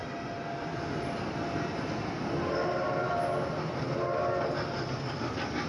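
Trackless Christmas road train, a steam-locomotive-styled ride vehicle, driving past close by over a steady running noise. It sounds two short horn toots, about two and a half and four seconds in.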